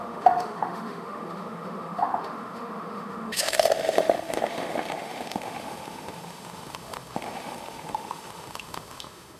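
Hot water poured from a gooseneck kettle into a paper drip-coffee filter bag hung on a mug, a steady trickle starting about three seconds in. Before it come a few light clicks and rustles as the paper drip bag is fitted onto the mug.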